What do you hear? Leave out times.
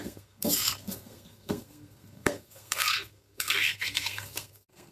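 Metal spoon scraping and clinking against a stone mortar as crushed radish is scooped out into a plastic bowl, in irregular scrapes and knocks.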